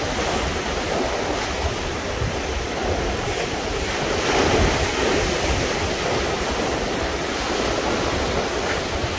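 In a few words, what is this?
sea waves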